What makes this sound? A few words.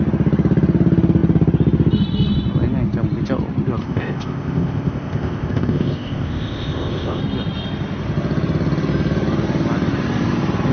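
motorcycle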